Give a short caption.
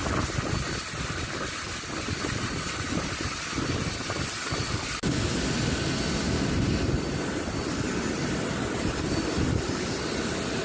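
Steady high-pitched whine of aircraft turbine noise on an airport apron, with an uneven low rumble that comes and goes.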